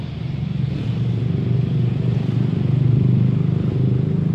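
A motor vehicle's engine running close by, a low, steady drone that grows louder over the first few seconds and then holds.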